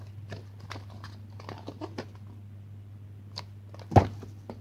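A picture book being handled and its pages turned: a scatter of soft paper rustles and clicks, with one louder knock about four seconds in, over a faint steady low hum.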